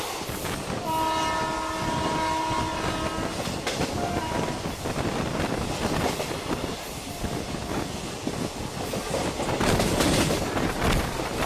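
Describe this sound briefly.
Indian Railways train horn sounding two long steady blasts.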